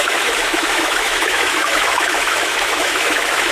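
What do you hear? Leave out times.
Running water, a steady rushing hiss, in several short clips cut one after another; in one of them the rush swells and fades.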